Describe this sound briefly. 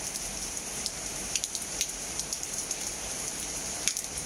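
Steady rain falling: a continuous hiss with many separate drops ticking.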